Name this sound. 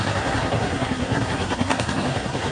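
vehicle engine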